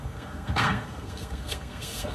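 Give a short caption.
Metal samovar being set down on a wooden stump and handled at its top: a few separate knocks and clanks.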